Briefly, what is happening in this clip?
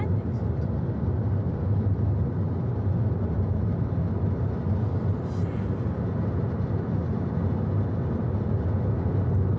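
Steady low road and engine rumble inside a moving car's cabin, with short bits of voices now and then.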